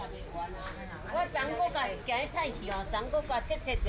Sanxia District, New Taipei City - Morning